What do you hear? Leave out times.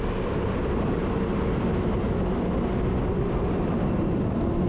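Onboard sound of a 270cc kart engine at racing speed, its pitch rising and falling as the throttle opens and closes through the corners.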